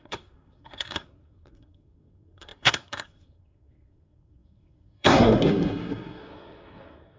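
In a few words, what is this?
rifle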